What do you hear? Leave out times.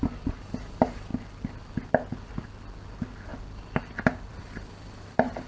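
Handling of a foil baking tray lined with baking paper and filled with cake batter.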